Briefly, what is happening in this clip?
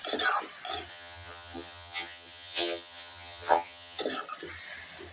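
Steel spatula stirring shredded cabbage and potatoes in a metal kadai: irregular scrapes and clicks of metal on the pan, about a dozen spread unevenly.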